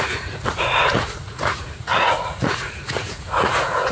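Footsteps on a dry dirt mountain trail, faint, about two steps a second.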